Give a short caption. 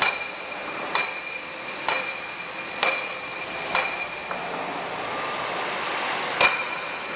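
UE-460DSA metal-cutting band saw running through a round steel bar.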